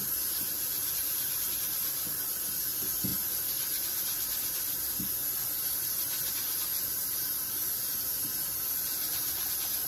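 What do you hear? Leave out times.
A steady hiss, strongest in the highest pitches, with a few scattered knocks of a knife on a wooden cutting board.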